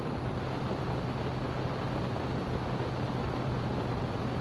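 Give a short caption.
Light aircraft in flight: a steady engine and propeller drone with a constant low hum under a dense rush of air noise.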